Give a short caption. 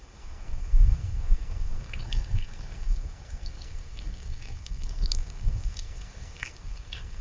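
Liquid wrung from a cheesecloth bundle trickling and dripping into a bowl of raw chicken pieces.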